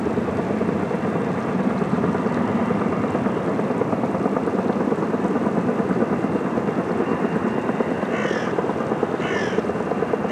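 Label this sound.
helicopter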